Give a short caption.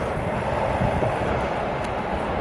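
Freight train of container wagons rolling past, a steady rumble of wheels on the rails.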